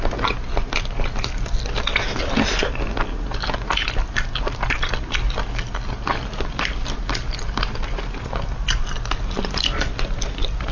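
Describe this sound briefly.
Close-up chewing and biting of braised whole squid: a continuous run of many small sharp mouth clicks and bites, over a faint steady low hum.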